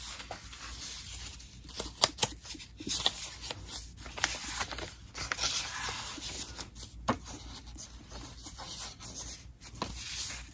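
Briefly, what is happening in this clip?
Paper rustling as the pages, tags and journaling cards of a handmade junk journal are handled and turned.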